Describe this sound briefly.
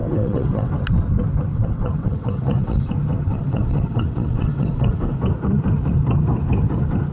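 A small boat engine running with a rapid, even putter.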